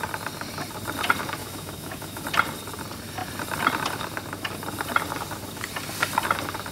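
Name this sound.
spinning wheel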